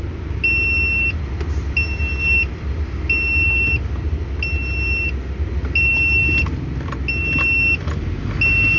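Truck dashboard warning beeping in a high single pitch, each beep just under a second long and repeating about once a second, because the driver's seatbelt is not fastened. Under the beeps is the steady low rumble of the truck driving, heard inside the cab.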